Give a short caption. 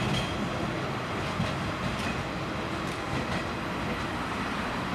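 Yellow JR West local electric train pulling out of the station: its traction motor whine rises slowly in pitch as it accelerates.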